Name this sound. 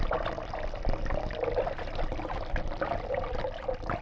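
water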